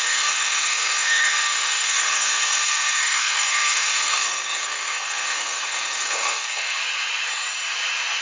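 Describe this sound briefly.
Evolution table saw running with its multi-material blade cutting through a 10-gauge aluminium sheet: a loud, high, harsh cutting noise over the saw's steady whine.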